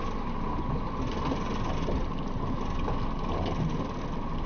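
Outboard motor running steadily at idle, a constant hum, kept on to hold the boat in position because it has no spot lock.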